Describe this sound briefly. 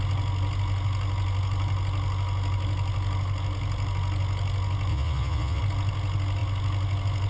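The Cessna 150M's four-cylinder air-cooled Continental O-200 engine and propeller running at low taxi power, a steady low drone.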